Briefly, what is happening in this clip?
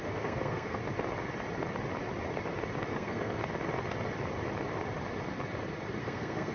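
A car driving along a paved road: steady tyre and engine noise with no change in pace.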